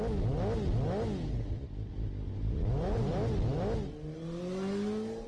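An engine revved in quick blips, its pitch rising and falling about twice a second in two sets, then climbing in one long rise near the end as it accelerates.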